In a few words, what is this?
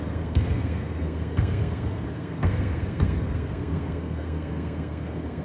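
basketball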